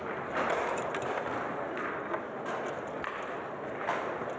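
Table-football play on a Lehmacher foosball table: the hard ball and the plastic figures on the steel rods make a few sharp knocks at irregular intervals, over a steady murmur of voices from the crowd around it.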